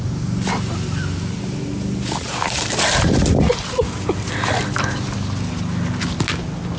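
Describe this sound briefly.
A German shepherd moving about on grass.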